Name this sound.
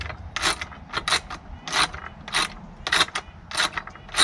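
ratchet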